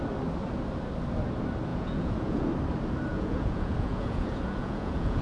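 Steady, dense low rumbling noise with no speech.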